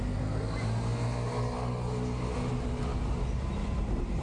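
Truck engine running steadily as the truck drives through a city street, heard from inside the cab, with a low road rumble under the engine note.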